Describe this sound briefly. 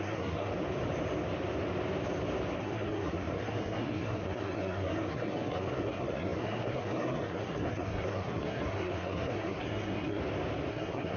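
Steady, even rushing noise with no rhythm and no speech, unchanging throughout.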